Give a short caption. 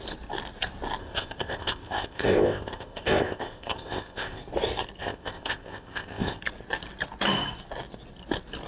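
Close-up eating sounds: a metal spoon scraping marrow out of braised beef bones, with wet chewing, many small clicks and crackles, and a few louder, longer smacks.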